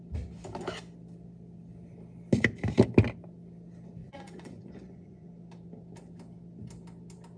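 Kitchen clatter of dishes and utensils being handled, with a short burst of loud knocks and clanks about two and a half to three and a half seconds in and light quick tapping near the end, over a faint steady low hum.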